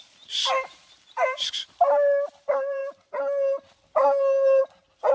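Hounds baying at the foot of a tree where their quarry is holed up: a run of about seven drawn-out bays, one held for most of a second about four seconds in.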